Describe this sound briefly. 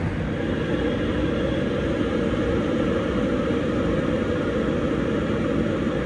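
Steady cabin noise of an airliner in cruise: engine and airflow noise heard from inside the cabin.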